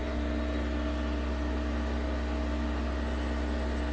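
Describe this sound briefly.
Mortar boom pump truck's engine running steadily under load, driving the hydraulics while the boom is folded away after pumping.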